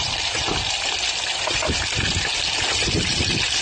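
Bacon sizzling in a frying pan with a steady hiss, with a few sharp clicks of metal tongs against the pan as the rashers are turned.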